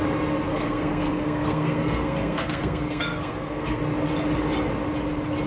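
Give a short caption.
A workshop machine running steadily with a constant hum.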